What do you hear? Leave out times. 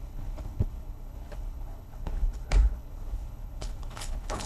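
A foil trading-card pack, a 2017 Panini Chronicles baseball pack, being torn open and crinkled by hand.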